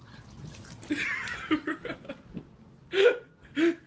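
Water poured from a glass splashes onto a sleeping person's head, then two short, sharp vocal cries follow in quick succession near the end.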